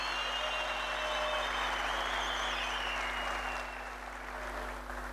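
Large audience applauding, the clapping holding steady, then dying away over the last two seconds.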